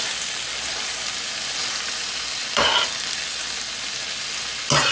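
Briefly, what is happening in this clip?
Beef strips, bell peppers and red onion sizzling steadily in a stainless steel pan as they are stir-fried.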